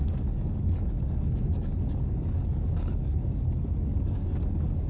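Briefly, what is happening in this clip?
Car interior noise while driving a rough, patched road: a steady low rumble of tyres and engine, with a few faint knocks from bumps in the surface.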